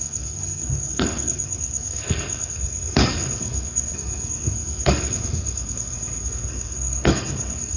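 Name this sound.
fireworks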